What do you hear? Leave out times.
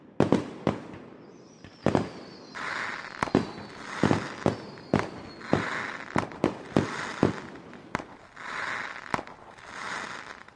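Fireworks going off: a string of sharp bangs at uneven intervals, with two long falling whistles from whistling rockets.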